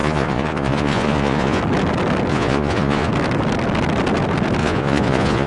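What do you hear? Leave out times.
Loud, steady wind rush on the microphone of a camera held outside a moving car's window, with rapid gusty crackling buffets.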